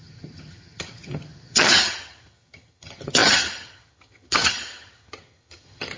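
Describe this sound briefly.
Pneumatic nail gun firing nails into wooden stair treads and risers.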